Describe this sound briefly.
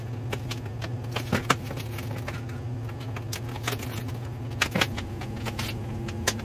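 Packaging being stripped off a boxed e-bike by hand: irregular sharp clicks and snaps of zip ties being cut and plastic and foam wrap being pulled away, over a steady low hum.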